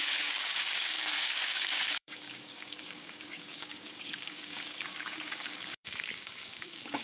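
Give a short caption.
Marinated chicken drumsticks frying in hot oil in a pan.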